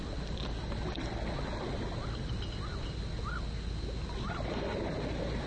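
Steady low rumble, with a single sharp click about half a second in and a few short chirps, each rising then falling, spaced about a second apart from about two and a half seconds in.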